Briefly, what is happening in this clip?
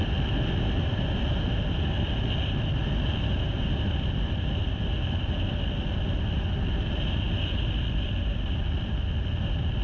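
Motorcycle cruising at road speed: steady wind rush on the camera microphone over the engine's drone.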